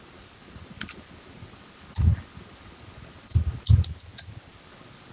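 Scattered faint clicks of typing on a computer keyboard, with a quick run of three keystrokes about three and a half seconds in, against near silence.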